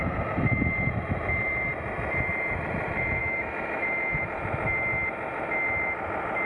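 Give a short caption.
Steady, evenly spaced high reversing beeps from an RC Mercedes-Benz Actros tipper truck's sound module, over its simulated diesel engine sound.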